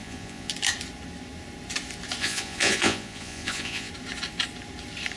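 A few light clicks and taps from handling a hot glue gun and a wire pushrod with its plastic clevis, with two sharper clicks close together about two and a half seconds in, over a faint steady hum.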